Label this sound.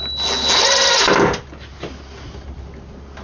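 cordless drill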